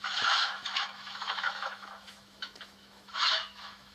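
Coal-shovelling sound from the sound decoder of a Märklin 39009 BR 01 model steam locomotive, played through its small on-board speaker: three scraping shovel strokes, two in the first two seconds and one near the end, over a faint steady hum.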